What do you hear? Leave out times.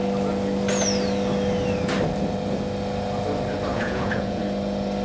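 Singapore MRT train doors closing: the last of the rapid door-closing warning beeps.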